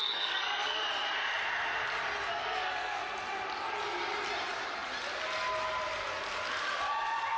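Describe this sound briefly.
Busy indoor arena crowd at a wrestling bout: many overlapping voices and shouts, steady throughout.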